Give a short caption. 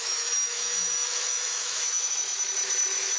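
Wood router on a homemade CNC machine, just switched on.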